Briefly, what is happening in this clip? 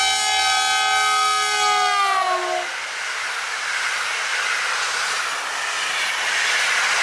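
Newag Griffin EU160 electric locomotive sounding its horn in one long blast, the Polish RP1 'Baczność' (attention) warning signal, as a chord of several tones.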